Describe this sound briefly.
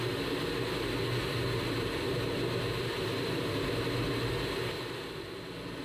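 Canadair CT-133 Silver Star (T-33) jet in flight, its Rolls-Royce Nene turbojet and the airflow making a continuous loud drone with a steady high whine.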